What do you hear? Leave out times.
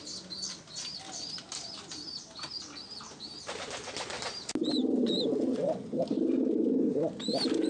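Pigeons in a nest box.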